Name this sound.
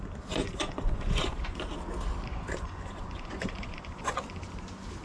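pigeon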